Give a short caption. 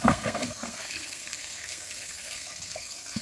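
Water trickling and splashing, with scattered light clicks and a few louder knocks.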